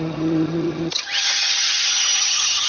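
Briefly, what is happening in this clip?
Carvera benchtop CNC mill running steadily while engraving.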